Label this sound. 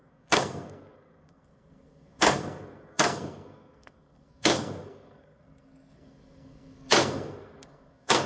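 rifle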